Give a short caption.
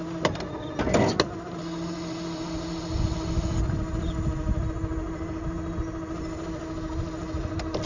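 Electric hydraulic drive of a NESHER L1400 electric compact loader humming steadily as its excavator attachment digs.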